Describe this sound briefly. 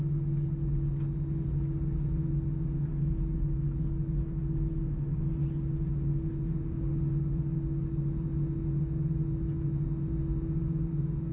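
Airbus A320-214's CFM56 jet engines running at taxi power, heard from inside the cabin.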